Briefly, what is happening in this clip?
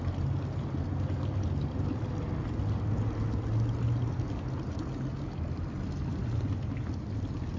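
Thin stream of water from a stone fountain's spout splashing into the shallow basin, a steady trickling, with a low rumble underneath.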